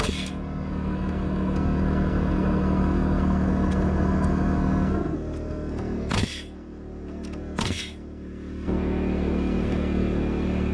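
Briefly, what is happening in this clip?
A small gasoline engine on a portable generator starts up, its note rising.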